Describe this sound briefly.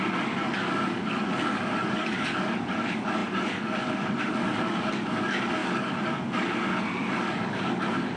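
A steady mechanical drone with a faint held whine, unchanging throughout, with a few soft knocks over it.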